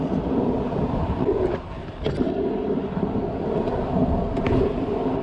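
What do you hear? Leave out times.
Wind buffeting a moving camera's microphone over the steady rumble of a kick scooter's hard wheels rolling on asphalt, with a few sharp clicks along the way.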